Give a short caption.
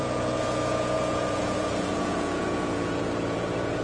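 FIAT 480 tractor's diesel engine running steadily under load, driving a wheat thresher through its PTO, with the thresher's drum and belts humming along.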